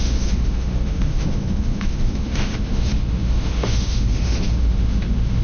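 Hair being pinched, twisted and pulled between gloved fingers near the scalp, as in hair cracking: scratchy rustling in short bursts, with a few faint crackles.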